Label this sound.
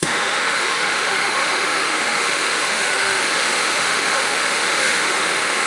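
gas torch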